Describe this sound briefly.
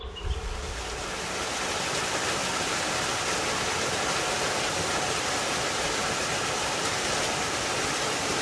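Rushing water of small mountain-creek cascades: a steady, even hiss.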